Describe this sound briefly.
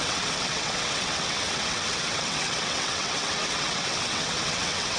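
Steady, unbroken rush of a small stream cascading over rocks.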